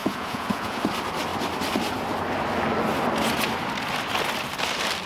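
Cardboard scraping and rubbing in a long, steady stretch as heavy striping-kit parts are slid out of a tall shipping box, with a few light knocks early on the box. The scraping swells in the middle and dies away just before the end.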